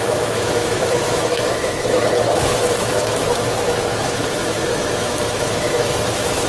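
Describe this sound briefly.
Butter with garlic and ginger sizzling in a hot grill pan, a light frying hiss with a faint steady hum and a few small clicks.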